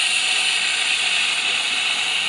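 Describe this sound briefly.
G-scale model steam locomotive running with its passenger cars.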